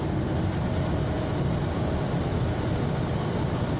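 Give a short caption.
Interior of a 2020 Gillig BRT hybrid-electric city bus under way: a steady drivetrain hum and road noise with rattling from the cabin fittings.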